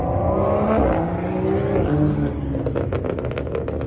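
Car engine revving hard, its pitch rising and falling, then breaking into a rapid, even stutter of about eight pops a second for the last couple of seconds.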